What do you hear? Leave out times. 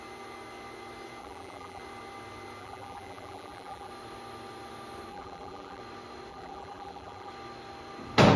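TIG welder humming steadily as a leaking steel gas tank is welded, switching on with a click.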